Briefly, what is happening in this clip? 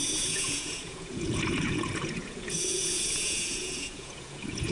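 Underwater scuba breathing through a regulator.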